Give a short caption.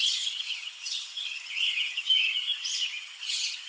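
Songbirds chirping and singing outdoors: a continuous run of short, overlapping high calls and trills.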